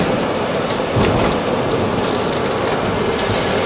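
Steady road noise of a moving car heard from inside its cabin, with a brief knock about a second in.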